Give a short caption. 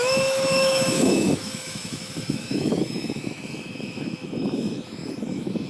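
Radio-controlled SpaceShipOne model plane's motor whining up sharply in pitch as it is throttled up for a hand launch.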